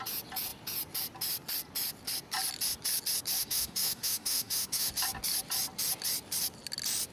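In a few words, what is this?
spray paint can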